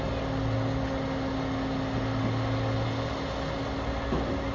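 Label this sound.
truck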